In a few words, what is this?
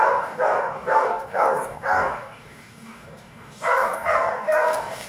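dog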